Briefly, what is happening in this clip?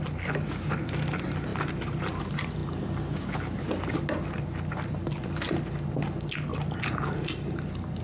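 A man chewing and biting food close to the microphone: wet mouth clicks and smacks.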